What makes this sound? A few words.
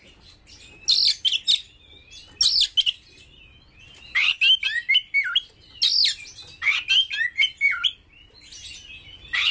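magpie-robin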